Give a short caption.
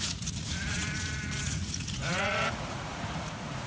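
Sheep bleating.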